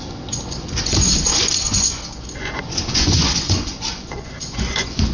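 Rottweiler puppy scrambling on a ceramic tile floor: claws clicking and scuffing, with two louder thumps about one and three seconds in.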